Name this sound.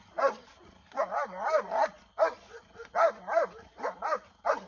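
dog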